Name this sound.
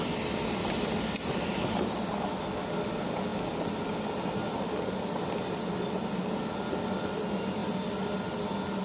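floor grinder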